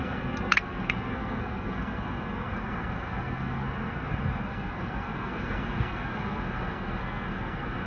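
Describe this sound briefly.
Steady hum and hiss of a car's cabin.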